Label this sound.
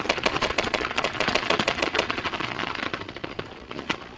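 paintball marker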